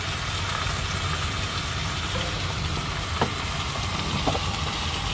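Food sizzling steadily in a frying pan, a few faint light clicks over it near the end.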